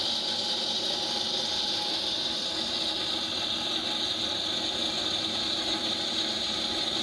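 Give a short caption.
Horizontal metal-cutting band saw running with its blade cutting through a black steel pipe: a steady mechanical drone with a high-pitched whine that holds evenly throughout.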